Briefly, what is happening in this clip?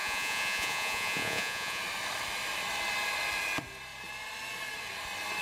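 Electric hand mixer running steadily with a high whine, its twin beaters churning cake batter to blend in pandan paste.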